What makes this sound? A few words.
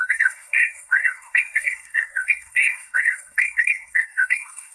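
bulbul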